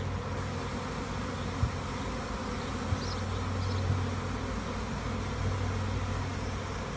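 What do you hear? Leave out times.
A swarm of honeybees buzzing steadily in a dense hum around a hive box, newly hived and settling in.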